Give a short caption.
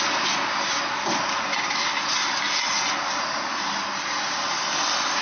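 Laminated chipboard panels being handled.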